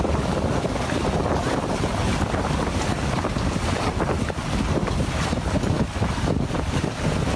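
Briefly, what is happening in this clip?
Steady wind buffeting the microphone aboard an outrigger fishing boat under way, mixed with the continuous rush of water and the boat running.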